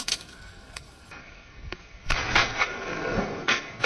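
Shotgun fire at a flying duck: a very loud shot about two seconds in with a second report close behind it, then two fainter sharp cracks near the end.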